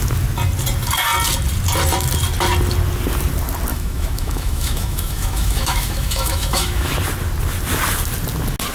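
Camp cooking gear being handled: light clinks and rustles of utensils and dishes over a low steady rumble, ending in one sharp click near the end, after which it goes quieter.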